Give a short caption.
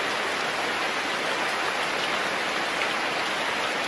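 Steady rainfall, an even hiss of rain hitting surfaces, with no change in strength.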